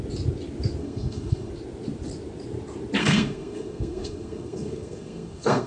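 A kitten playing on carpet: a few short, sharp taps and thumps over faint room noise, one about three seconds in and two more near the end.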